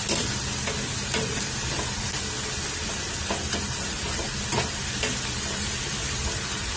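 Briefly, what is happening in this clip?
Sliced onions deep-frying in hot oil in a kadhai, a steady sizzle, as they turn golden brown. A metal slotted spoon stirs them, knocking and scraping against the pan now and then.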